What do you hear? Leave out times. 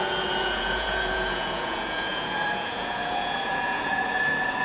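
E231 series electric train's VVVF inverter and traction motors whining under way.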